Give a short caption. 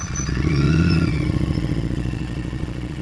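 Motorcycle engine running as the bike rides around.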